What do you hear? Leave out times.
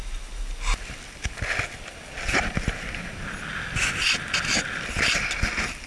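Bicycle ride heard from a camera mounted on the bike.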